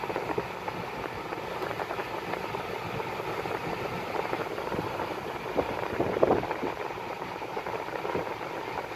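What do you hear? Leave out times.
Steady blowing hum inside the cabin of a VW Golf 7 running with its air conditioning on: ventilation air over the idling engine, while the A/C is cooling the evaporator.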